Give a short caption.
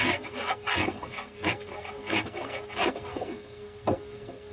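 Hand abrasive work on a small part at a bench.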